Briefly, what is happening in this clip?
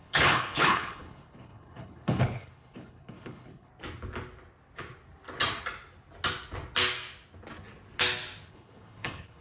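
Irregular clicks, knocks and rattles of gloved hands fitting metal hardware and cables onto a solar-panel mounting rail, with a few louder knocks among them.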